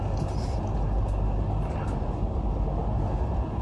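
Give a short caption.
Steady low rumble of a train running at speed, heard from inside the carriage, with occasional light clicks.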